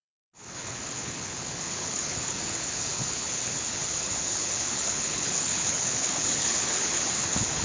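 A storm's steady rushing noise, starting abruptly about half a second in and growing slightly louder.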